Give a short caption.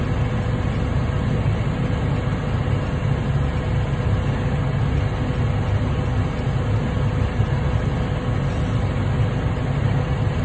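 Car engine idling steadily: an even low hum with a faint steady whine above it.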